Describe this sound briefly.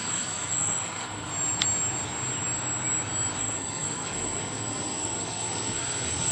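Flatout Cap 580 radio-controlled model airplane flying overhead: a steady high whine from its motor and propeller.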